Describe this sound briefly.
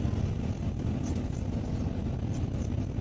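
Car running at steady speed, heard from inside the cabin: a steady low rumble of engine and tyres on the road.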